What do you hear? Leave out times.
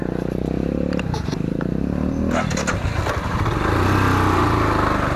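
Royal Enfield Himalayan's single-cylinder engine running under load on rough off-road ground, with the throttle opening and easing.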